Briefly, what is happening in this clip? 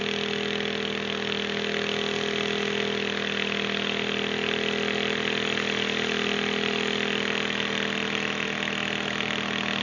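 Garden tractor engine running steadily under load at an even pitch as it pulls a weight-transfer sled down the track, slowly growing louder as it comes closer.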